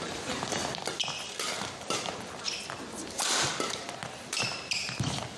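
Badminton doubles rally: sharp cracks of rackets striking the shuttlecock in quick succession, with court shoes squeaking on the floor and a steady crowd murmur under it.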